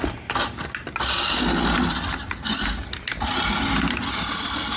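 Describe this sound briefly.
Toy RC car with all four tires removed, its small electric motor whirring in stop-start spurts while the bare rims scrape and skid across a hard floor.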